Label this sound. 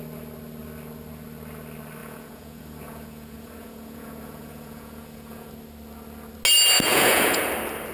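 steel target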